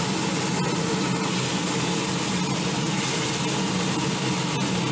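Sardines and fish roe frying in hot oil in a pan, a steady sizzle with a couple of faint pops, over a steady low hum.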